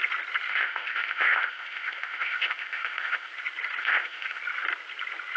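Racing kayak being paddled: the double-bladed paddle splashes into the water at each stroke, about once every second or two, over the steady rush of water along the hull.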